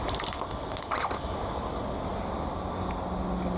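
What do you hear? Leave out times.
Scattered sharp clicks and snaps of airsoft guns firing, over a steady rough rustle and scrape of a player moving on dirt and gravel.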